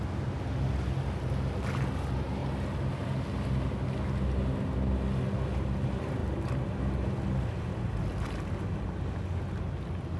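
Diesel engine of a small harbour workboat running steadily as it passes at speed, its hum fading near the end, with wind on the microphone and a few short splashes of water.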